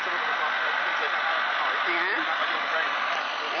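Delivery truck's engine running steadily to drive its truck-mounted crane while it unloads roof trusses, with a brief voice about halfway through.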